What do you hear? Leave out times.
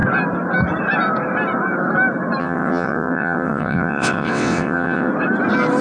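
A large flock of geese honking, many calls overlapping in a continuous chorus.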